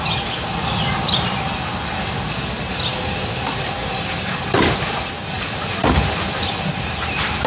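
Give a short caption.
Three Bill Page Bullseye Seeker throwing knives striking a wooden target, each a sharp thunk.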